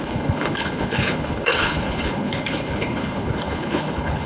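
Metal spoon clinking in a bowl of cereal and milk: faint scattered clicks, with one sharper clink a little under two seconds in.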